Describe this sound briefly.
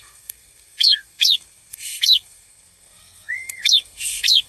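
Bar-winged prinia (ciblek) calling.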